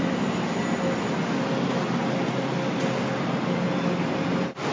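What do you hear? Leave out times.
Steady drone of heavy industrial shop machinery, with a low hum and a faint steady high tone, and a couple of small metallic ticks.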